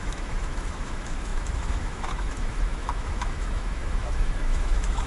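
Plastic buckets and a wet fish net being handled on a metal grate: faint, scattered taps and clicks over a steady low rumble.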